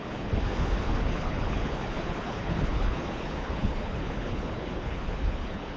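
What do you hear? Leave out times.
Wind gusting on the microphone, with a rumble that swells and eases, over the steady wash of ocean surf.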